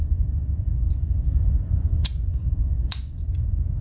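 Two sharp clicks, a little under a second apart past the middle, as the Victorinox Spartan's steel tools snap against their backsprings while being folded and opened, with a few fainter ticks. A steady low hum runs underneath.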